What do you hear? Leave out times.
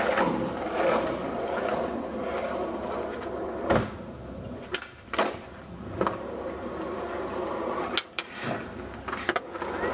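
Skateboard wheels rolling over rough asphalt with a continuous rumble.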